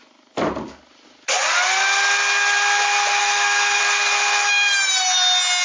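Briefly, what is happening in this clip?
Metal bar clamps knocking and clinking as they are set and tightened on a glued-up pine panel.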